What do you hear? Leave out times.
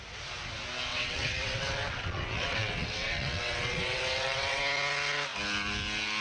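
Two-stroke scooter engines of racing sidecar outfits running hard uphill.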